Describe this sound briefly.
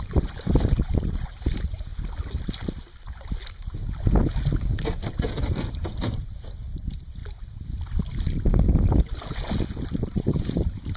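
Kayak paddle blades dipping and splashing in calm water, stroke after stroke.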